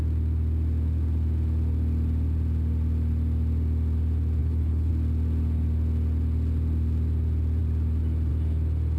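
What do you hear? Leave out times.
Cessna 172's piston engine and propeller heard from inside the cabin: a loud, steady low drone at takeoff power through the takeoff roll and climb-out.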